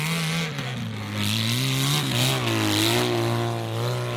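Dirt bike engine revving hard under load up a steep dirt slope; its pitch drops sharply just under a second in, then rises and falls with the throttle.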